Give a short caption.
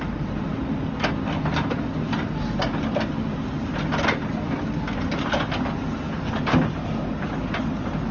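JCB 3DX backhoe loader's diesel engine running steadily under load as the backhoe digs, with frequent sharp clanks and knocks scattered through it.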